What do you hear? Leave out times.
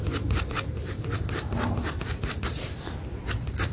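Black Doms colour pencil shading on sketchbook paper with light, quick back-and-forth strokes.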